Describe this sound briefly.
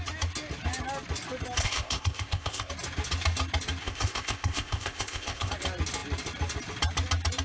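Rat rod motorcycle's open-piped engine running with a rapid, even train of exhaust pulses.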